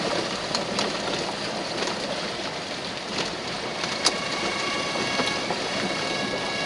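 Jeep driving slowly on a wet gravel road, heard from inside: steady tyre and road noise with scattered ticks. About halfway through, a faint steady high tone joins in.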